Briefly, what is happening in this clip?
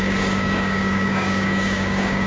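Steady electrical hum with a faint hiss and two thin, high, steady tones behind it, unchanging throughout.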